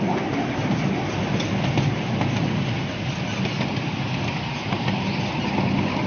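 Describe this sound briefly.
Miniature-railway carriages running along 10¼-inch gauge track with a steady ride noise from the wheels and bodywork.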